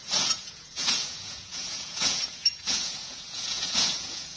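A machete slashing and raking through dry grass and weeds: rustling, swishing strokes about once a second, with one sharp clink about halfway through.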